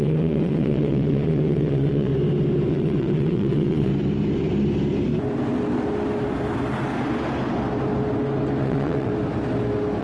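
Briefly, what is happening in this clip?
Ford GT race car's V8 engine running at a steady idle.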